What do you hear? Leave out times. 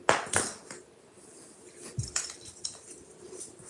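A cat rolling and pawing on a soft fabric-covered sofa: faint rustling and light scratchy taps.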